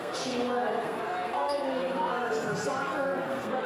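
An announcer's voice over a public-address system in a large gymnasium, echoing off the hard walls and floor.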